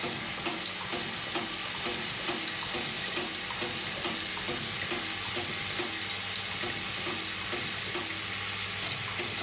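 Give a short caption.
Vibratory bowl feeder running: a steady electromagnetic hum with a dense metallic rattle of small metal parts shaking and sliding along the bowl's spiral track, broken by frequent short clacks.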